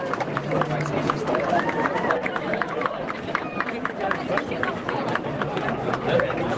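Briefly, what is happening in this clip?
Footsteps of a large pack of runners on tarmac, a dense run of footfalls going past as the field sets off from a mass start, with voices of runners and spectators talking and shouting throughout.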